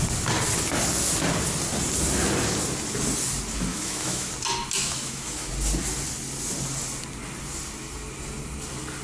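Footsteps and handheld-camera handling noise on the entrance steps of a building lobby, over a hiss that fades over the first half. Two sharp clicks about four and a half seconds in.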